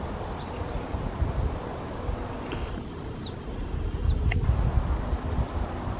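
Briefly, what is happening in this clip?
Outdoor dawn ambience.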